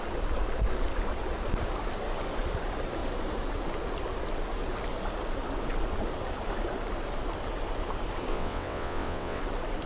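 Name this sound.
sizzling pan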